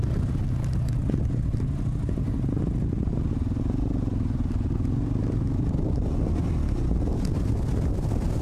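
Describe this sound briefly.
Off-road vehicle engine running steadily while the machine rides a dirt trail, heard close up from the vehicle itself.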